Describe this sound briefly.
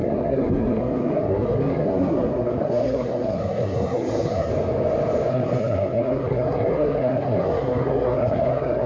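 Taipei Metro C371 train running, heard from inside the passenger car.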